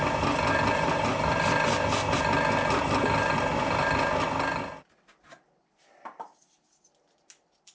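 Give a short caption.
Drill press running, its bit drilling a steel knife blank forged from an old bearing.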